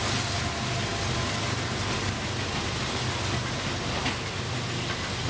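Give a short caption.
CSX double-stack intermodal freight train passing.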